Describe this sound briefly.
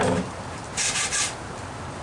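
A plywood table top with folding steel legs being handled and flipped over.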